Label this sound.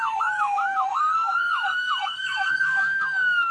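ambulance siren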